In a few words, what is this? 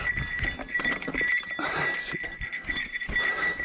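breathing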